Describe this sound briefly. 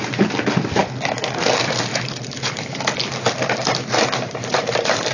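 Trading cards and their wrappers being handled: crinkling and rustling with a dense run of small clicks and crackles.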